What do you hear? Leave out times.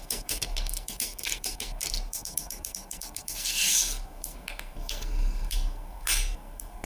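Hard plastic model-kit parts of a Flame Toys Optimus Prime G1 being handled and snapped together.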